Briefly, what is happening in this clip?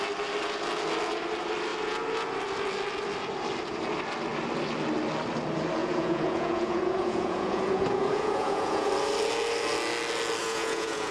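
A pack of stock cars racing around a short oval track, the engines running hard. The engine pitch rises and falls in long, slow swells, several times over.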